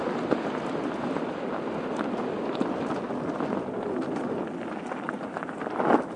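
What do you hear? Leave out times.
Mountain bike rolling down a gravel track: a steady rush of tyres on loose gravel and wind on the helmet-mounted microphone, with small scattered clicks and rattles from the bike.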